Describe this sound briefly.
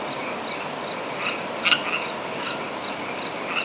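A frog croaking in short, repeated calls.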